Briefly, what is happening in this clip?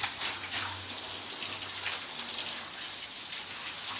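Steady running water from a tap or hose, with scattered knocks and clatter of wet fish and metal.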